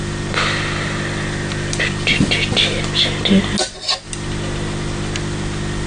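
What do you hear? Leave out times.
Soft rustling and small clicks of tissue paper being handled and pulled from a small plastic shipping vial.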